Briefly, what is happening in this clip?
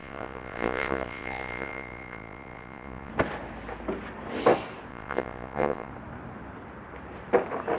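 Scattered knocks and clanks of metal parts being handled while a tractor-mounted hedge cutter's linkage and PTO shaft are fitted by hand: about eight separate short knocks.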